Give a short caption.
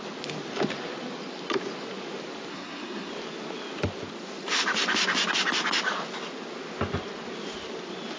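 Honeybees buzzing steadily over an opened hive, with scattered sharp knocks and clicks of a metal hive tool on the wooden boxes and frames.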